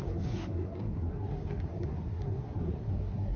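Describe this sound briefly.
Car interior noise while driving.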